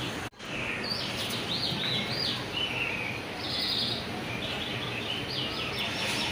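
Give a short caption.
Small birds chirping in short, repeated calls over a faint steady hiss.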